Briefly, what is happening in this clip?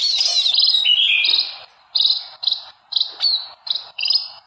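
Small songbirds chirping and twittering in quick, dense runs with short pauses.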